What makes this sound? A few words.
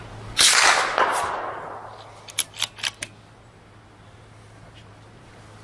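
rifle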